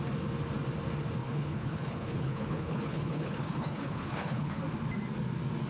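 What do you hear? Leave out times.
Commercial kitchen noise: a large noodle-cooking pot at a rolling boil.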